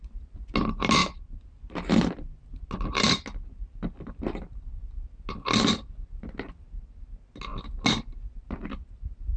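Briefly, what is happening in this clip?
Thin metal rings clinking against each other, the plastic tray and a ring-toss spindle as a Senegal parrot picks them up and drops them on.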